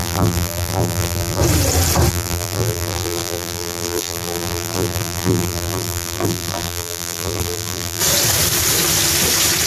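Sliced onion, garlic and dried red chillies sizzling in hot oil in a frying pan for a tempering, with a wooden spatula knocking and scraping the pan as they are stirred. The sound cuts out for an instant near the end.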